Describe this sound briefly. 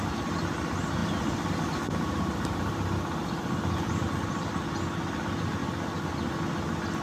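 Steady low mechanical hum, engine-like and unchanging.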